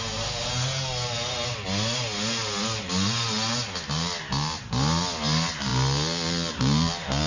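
Dirt bike engine revving up and down as it is ridden up a rough, steep trail, the throttle opened and eased again and again, faster in the second half.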